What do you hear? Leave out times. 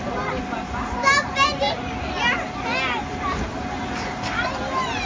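Young children shouting and squealing as they play on an inflatable bounce house. Under the voices runs the steady hum of the bounce house's electric air blower.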